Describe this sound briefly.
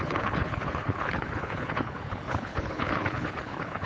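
Motorcycle engine running while riding, with wind rushing over the microphone.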